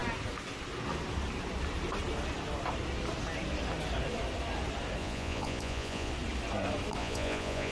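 Indistinct background voices over steady shop room noise with a low hum, and a few sharp clicks in the last couple of seconds.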